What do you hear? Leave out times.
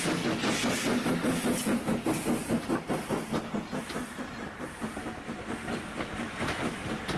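Austerity 0-6-0 saddle tank steam locomotive working a train past at close range: a rapid, even beat of exhaust chuffs with hiss.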